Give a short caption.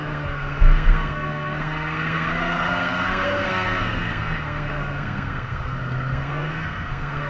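A motor running steadily, its pitch slowly rising and falling.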